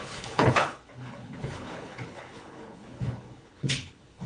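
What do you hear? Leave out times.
A heavy roll of leather in brown kraft paper wrapping is handled on a wooden workbench.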